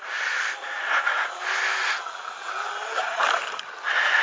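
Sur-Ron Light Bee electric dirt bike ridden off a concrete loading ramp: rushing noise, a faint motor whine rising in pitch, and a sharp knock as it lands about three and a half seconds in.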